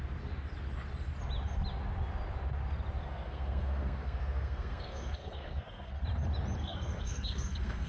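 Small songbirds chirping in short, repeated high notes, sparse at first and busier from about halfway through, over a steady low rumble.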